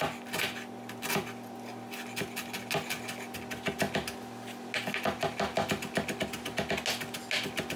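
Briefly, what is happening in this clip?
A chef's knife chopping and mincing fresh ginger on a wooden cutting board, over a steady low hum.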